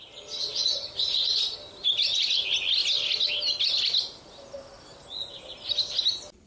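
Guinea pig squeaking: a quick run of high, chirping "pui pui" squeaks, loudest in the middle, cutting off suddenly near the end.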